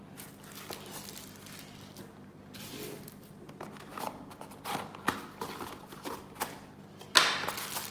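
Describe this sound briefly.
Plastic bags and a foam wrapping sheet being handled and unwrapped.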